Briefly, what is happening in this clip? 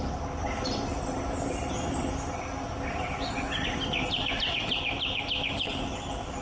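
Forest ambience: a steady high insect drone with birds calling now and then.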